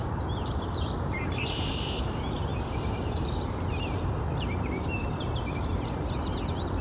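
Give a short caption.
Several wild songbirds chirping and trilling from the trees, many short calls overlapping, over a steady low outdoor rumble.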